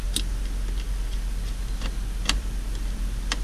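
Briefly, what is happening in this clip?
Screwdriver turning a screw into a plastic car door panel at the door-pull recess.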